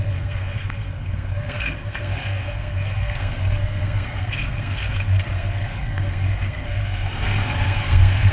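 Low, steady rumble of a car driving along a town road: engine, tyre and wind noise. It swells briefly louder near the end.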